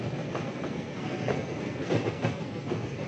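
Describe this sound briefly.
A large crowd of school football supporters singing a chant together to a steady beat of sharp, regular hits, echoing in a big indoor sports hall.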